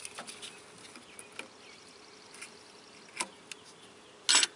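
Scattered clicks and clinks of pliers and metal hand tools working at the power steering return hose clamp. A short, louder clatter comes about four and a half seconds in, over a faint steady hum.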